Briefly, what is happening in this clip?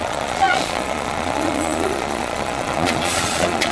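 Automated side-loader garbage truck's diesel engine running while its hydraulic arm grabs a wheeled trash cart, lifts and shakes it empty into the hopper, and sets it back down. Repeated clanks and bangs of the plastic cart and the steel arm sound over the engine.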